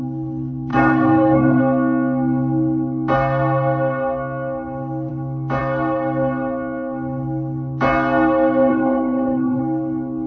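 A swinging church bell rung in full swing, its clapper striking four times about two and a half seconds apart. Each stroke rings on and fades slowly over a steady low hum.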